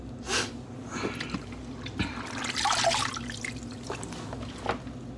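Washed, cut collard greens being lifted dripping out of a sink full of water, with water splashing and dripping back into the sink in a few short bursts. The biggest burst comes about two and a half seconds in.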